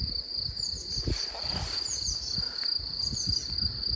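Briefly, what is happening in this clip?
Insects trilling steadily in one high, pulsing note, with irregular low thumps through the first two-thirds.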